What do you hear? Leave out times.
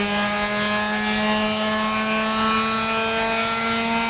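Thunder Tiger 46 single-cylinder two-stroke glow engine running at high speed on a dynamometer, a loud buzzing whine.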